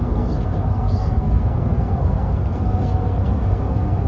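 Steady road and engine noise of a car driving on a highway, heard from inside the cabin as an even low rumble.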